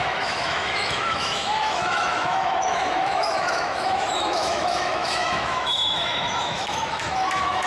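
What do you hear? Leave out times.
Basketball game ambience in a large gym: many overlapping voices echoing through the hall, with a basketball bouncing on the hardwood court.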